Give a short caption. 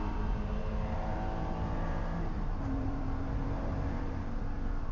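BMW E36 M3's straight-six engine at full effort on a racetrack, heard from inside the cabin. Its pitch climbs under acceleration and drops back several times as the driver shifts gears and lifts.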